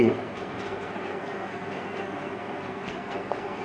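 A man's voice says one short word, then a steady low background hum and hiss runs on with nothing else in it.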